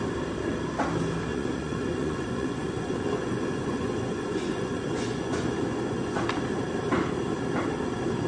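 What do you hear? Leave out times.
Steady low rushing noise with a few light clicks and knocks scattered through it.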